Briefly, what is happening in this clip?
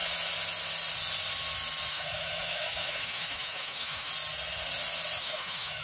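Hand-held electric angle grinder with an abrasive disc running against the metal of a car's front end, a steady grinding rasp.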